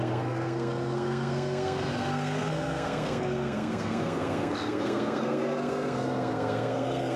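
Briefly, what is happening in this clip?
Pickup truck engine held at high revs during a burnout, its rear tyres spinning and smoking.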